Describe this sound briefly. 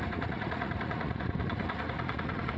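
Two-wheel hand tractor engine running steadily with a fast, even chugging while it ploughs a flooded rice paddy.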